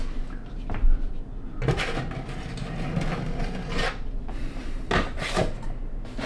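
Metal putty knife scraping and spreading wet floor leveling compound over a plywood subfloor, in a series of short, rasping strokes.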